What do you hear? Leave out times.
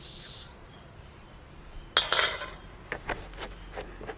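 Metal cookware being handled: pots and pans clinking and knocking as the pot is moved off the stove and the pan is set up for sautéing.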